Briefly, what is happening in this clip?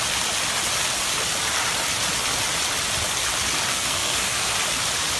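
Steady rushing of water from a stream running down over rocks.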